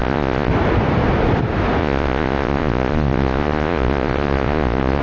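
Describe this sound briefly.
Ocean surf breaking on a sandy beach: a steady wash of waves.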